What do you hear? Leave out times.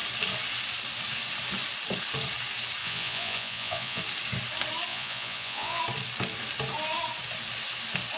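Pineapple chunks, bell pepper and garlic sizzling in hot oil in a non-stick wok, with a spatula stirring and scraping against the pan.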